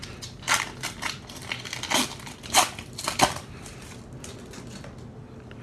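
A 2017 Donruss Optic football card pack being torn open by hand: sharp crinkling and tearing of the wrapper in quick bursts for about three and a half seconds, then only faint handling.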